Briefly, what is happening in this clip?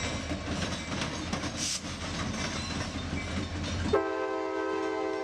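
Chesapeake & Indiana diesel freight locomotive blowing its horn for a grade crossing in the long, long, short, long pattern.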